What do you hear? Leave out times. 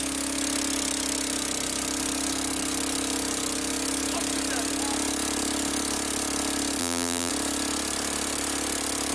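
Small petrol engine of a portable generator, fitted with a Thunderstorm tube, running steadily at constant speed with an even drone.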